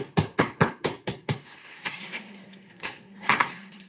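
Crisps being bashed inside a sealed plastic zip-lock bag on a kitchen worktop with a long utensil: quick crunching knocks at about five a second, which stop about one and a half seconds in. After that the bag rustles as it is handled, with one more knock about three and a half seconds in.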